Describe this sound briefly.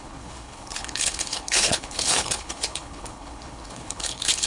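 Card-pack wrappers of 2022 Panini Contenders Football hobby packs being torn open and crinkled.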